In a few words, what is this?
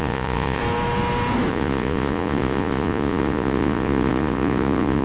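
motorcycle engine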